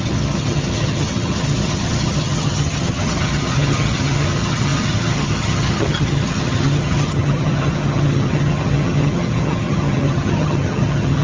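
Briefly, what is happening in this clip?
Kitchen exhaust fan running: a steady, loud hum and rush of air.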